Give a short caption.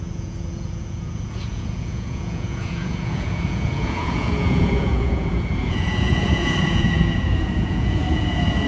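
Metro-North Bombardier M7 electric multiple-unit train approaching and pulling in alongside the platform.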